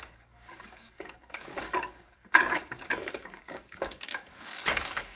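Wooden handloom being worked by hand: irregular knocks and clatter of wooden loom parts and the wool warp threads, with a sharp knock about two and a half seconds in and a heavier thump near the end.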